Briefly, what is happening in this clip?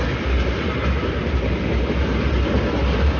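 Steam locomotive sound.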